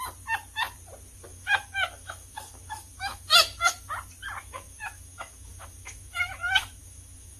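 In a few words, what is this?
puppy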